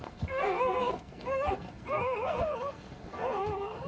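Newborn puppies crying: about four high, wavering squeals in a row.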